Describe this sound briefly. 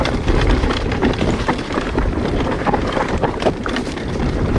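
Mountain bike riding on a trail, with wind buffeting the microphone, tyre and trail noise, and frequent small clicks and rattles.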